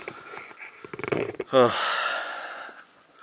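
A man breathing hard, winded from climbing a steep mountain trail, with a short grunted 'uh' about halfway through followed by a long heavy exhale.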